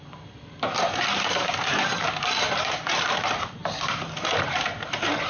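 Silicone spatula stirring a liquid pudding mixture in a stainless steel pot: a steady run of irregular scraping and sloshing strokes against the pot's sides and bottom, with sharp clicks, starting about half a second in.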